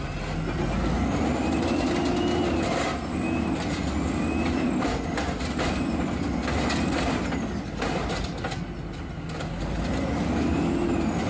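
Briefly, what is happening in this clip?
Peterbilt Amrep side-loader garbage truck's diesel engine revving up and down over and over, with a hydraulic whine rising and falling alongside each rev and scattered metallic clanks.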